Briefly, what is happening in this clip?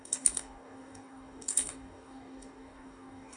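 Computer keyboard typing in three short bursts of keystrokes over a faint steady hum.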